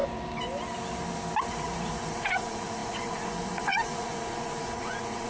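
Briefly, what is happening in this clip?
Hot-air rework station blowing onto a circuit board to desolder a surface-mount diode.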